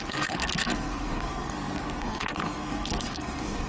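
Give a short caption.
Packing and handling noises: bubble wrap crinkling in a few longer stretches.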